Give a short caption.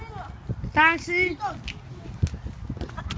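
Children's voices shouting and calling out to each other during a soccer game, in short bursts throughout.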